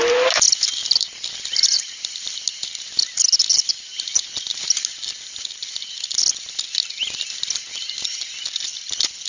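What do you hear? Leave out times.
Metal clinks, clicks and knocks of parts being handled while a guide bar and chain are fitted onto a Husqvarna 372XP chainsaw, its engine off.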